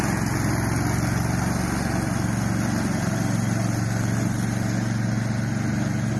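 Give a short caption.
Engine of a walk-behind commercial lawn mower running steadily at a constant speed, with no break.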